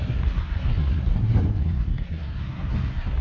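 Wind buffeting the camera microphone: a loud, steady, rough low rumble with a fainter hiss above it.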